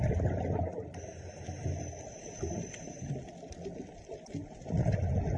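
Muffled underwater rumble and bubbling of scuba regulator exhaust, heard through an underwater camera housing. It swells in surges at the start and again about four and a half seconds in, like exhaled breaths.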